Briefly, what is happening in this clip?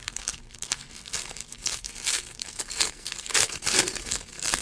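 Foil trading-card pack wrappers of 2015-16 Panini Prizm basketball being torn open and crinkled, in irregular bursts through the whole stretch, with a faint steady low hum underneath.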